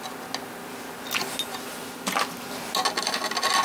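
Small metal hardware handled by hand against a 3D printer's aluminium frame: faint clicks and scrapes, then a burst of quick rattling clicks about three seconds in as nuts and washers are fitted onto bolts.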